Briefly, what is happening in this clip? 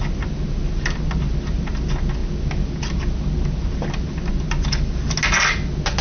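Allen key and small screws clicking and scraping against the metal print head carriage of a 3D printer as the fan assembly is unscrewed.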